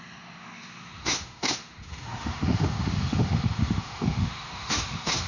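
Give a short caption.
Pneumatic coil roofing nailer driving 1.5-inch coil nails into ridge cap shingles.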